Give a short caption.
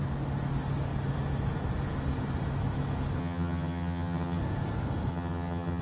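Factory machinery on a mining-carpet (miners moss) production line running steadily: a continuous even machine noise with a constant low hum.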